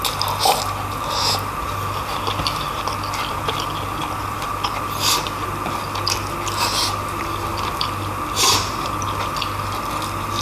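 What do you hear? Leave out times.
Close-miked mouth sounds of a person chewing and biting braised pork hock (humba) and noodles, with many small sharp clicks, over a steady low background hum.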